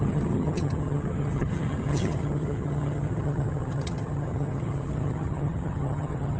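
Steady low rumble on the microphone, with a few faint clicks from a light spinning rod and reel being handled and cast.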